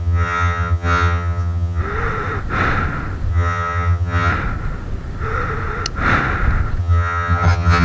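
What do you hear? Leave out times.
Roll-top dry bag being packed and rolled shut by hand.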